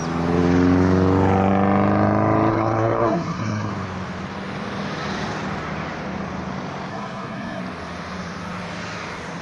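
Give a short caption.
Road traffic moving around a roundabout: a steady hum of cars passing.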